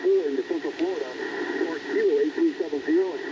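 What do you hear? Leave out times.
A distant amateur radio operator's voice received on an Icom IC-705 transceiver and played through its speaker: thin, narrow-band speech over hiss, the other station's reply during a contact.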